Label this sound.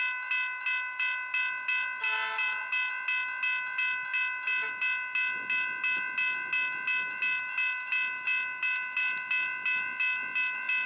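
crossing bell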